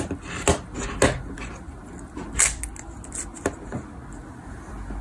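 Yulong V2 Magnetic speed cube being turned by hand: sharp plastic clacks as its layers snap round, five irregular clicks, the loudest about two and a half seconds in, stopping about four seconds in.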